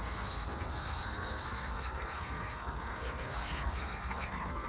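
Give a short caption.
Insects singing in a steady, unbroken high-pitched chorus.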